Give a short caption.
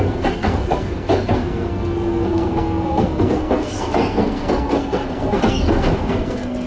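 Sanyo 5030 series electric train's Fuji Electric IGBT VVVF inverter whining in tones that slowly fall in pitch as the train slows, over a steady running rumble with wheels clacking on rail joints.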